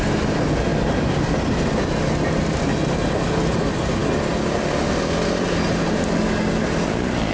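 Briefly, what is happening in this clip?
Freight train of covered hopper cars rolling past at close range: a loud, steady rush of steel wheels on rail.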